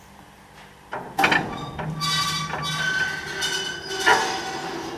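Welger AP41 small square baler starting up about a second in: a sudden clank, then the mechanism running with metallic clattering and high squealing. Another loud clank comes near the end.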